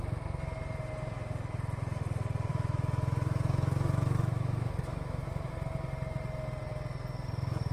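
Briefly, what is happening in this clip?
Yamaha XSR 155 motorcycle's single-cylinder four-stroke engine and exhaust on the move. It runs at a steady note.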